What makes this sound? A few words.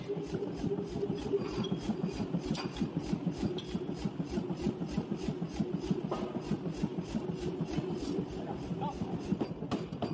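forging hammer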